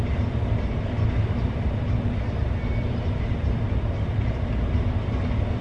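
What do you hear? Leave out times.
Steady low rumble of road and engine noise inside a moving car's cabin.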